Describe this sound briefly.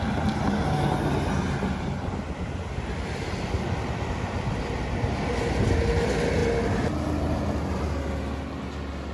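Diesel coach buses passing on a highway, one take after another: engine and tyre noise swelling and fading.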